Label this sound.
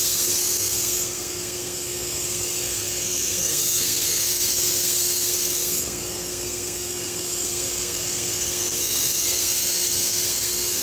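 belt grinder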